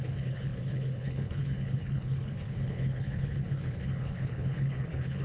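Motorboat engine running steadily as the boat cruises slowly along a canal, a constant low drone under a rushing noise of water and air.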